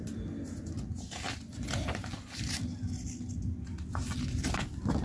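Paper instruction manual being handled and its pages turned: faint rustling, with a few short, crisp rustles.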